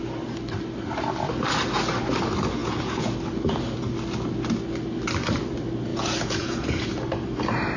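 Trading card box being opened and its wrapped packs handled: scattered light taps, clicks and crinkles over a faint steady hum.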